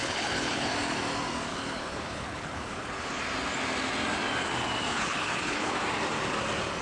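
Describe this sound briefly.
Airbus A330-200's twin jet engines at takeoff power during the takeoff roll: a loud, continuous rush of jet noise that swells and ebbs, with a faint whine in it.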